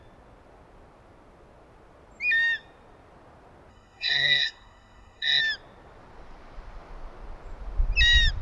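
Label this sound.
eagle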